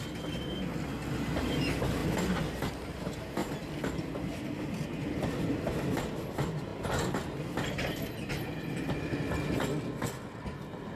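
Passenger coaches of a steam train rolling slowly past close by: a steady low rumble, with the wheels clacking irregularly over the rail joints.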